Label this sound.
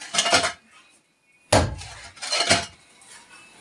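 hoe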